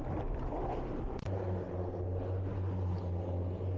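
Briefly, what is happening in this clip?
Outboard engines of fast powerboats running hard at speed, with the rush of wind and water.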